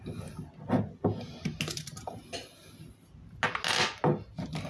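Glass jar and its screw-on lid clinking and knocking as they are handled: several light clicks, then a louder clatter about three and a half seconds in.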